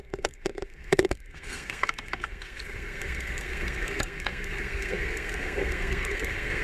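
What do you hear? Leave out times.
A dashboard camera chattering and tapping against a Jeep's front windshield as it jolts over rough ground, over the low rumble of the Jeep driving.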